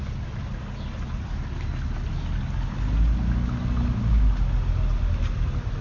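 Low outdoor rumble with a distant vehicle passing: its low hum swells about three seconds in and fades about a second and a half later.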